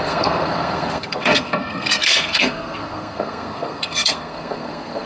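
A fork and a plate clinking: a handful of sharp clinks of cutlery on a dish, the loudest pair close together about one and a half seconds in and one more near the end.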